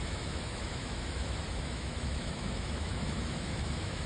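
Steady rain: an even, unbroken hiss with no separate drops standing out.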